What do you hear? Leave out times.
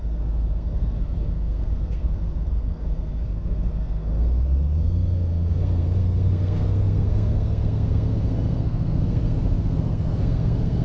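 1948 Mercury's 239 cubic inch flathead V8 running with the car under way, over a steady low road rumble.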